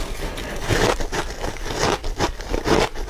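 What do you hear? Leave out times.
Shaved ice made with matcha and milk powder being bitten and chewed: steady, dense crunching with many sharp crackles and snaps.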